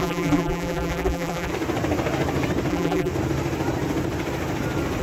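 Light helicopter running steadily with a fast, even rotor blade chop as it descends low to land.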